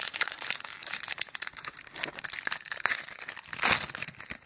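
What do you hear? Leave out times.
Foil wrapper of a Topps Chrome trading card pack crinkling and tearing as it is ripped open by hand.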